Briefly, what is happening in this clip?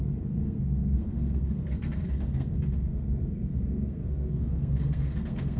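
Noise inside a ship's cabin: a steady low rumble.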